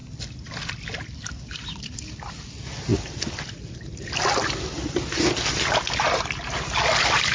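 Shallow muddy water in a rice field sloshing and splashing as hands grope through it, in irregular bursts that get louder in the second half.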